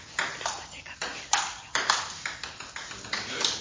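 A table tennis ball clicking off the bats and the table in a rally, a sharp tick about three or four times a second.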